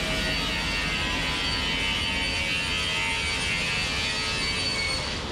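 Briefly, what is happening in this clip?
Vertical panel saw running and cutting a black plywood sheet: a loud, steady motor whine with a high fixed tone.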